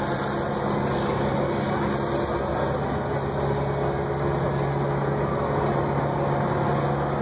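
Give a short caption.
Fire truck's diesel engine idling, a steady low hum with an even pitch.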